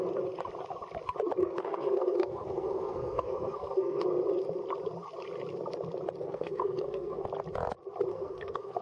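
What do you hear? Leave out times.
Underwater sound picked up by a camera held just beneath the sea surface: a loud, muffled, steady rush of water with many small crackles.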